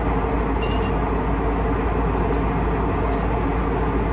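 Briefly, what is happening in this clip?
Steady cabin noise of an Airbus A321neo in flight: a continuous rush of airflow and engine drone.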